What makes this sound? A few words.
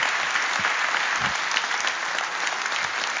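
applause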